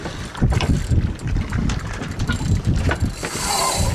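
Spinning reel on a bent carp rod being worked against a hooked tuna, its gears and mechanism clicking in short bursts, over wind buffeting the microphone. A higher hissing buzz comes in near the end.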